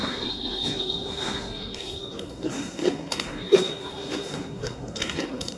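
Close-miked chewing and wet mouth sounds of a person eating rice and fish curry by hand, with the soft squish of fingers mixing rice in the curry and a string of small clicks and smacks, the sharpest about two and a half and three and a half seconds in.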